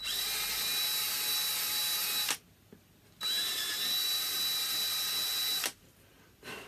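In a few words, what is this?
cordless drill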